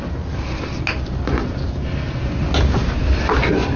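Several short, sharp cracks from spinal joints as a head traction strap is pulled during a chiropractic adjustment: one about a second in, another half a second later, and a few more near the end. Under them runs a low rumble of movement.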